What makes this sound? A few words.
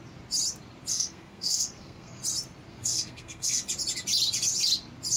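sparrow chick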